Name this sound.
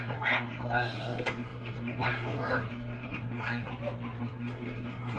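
child voice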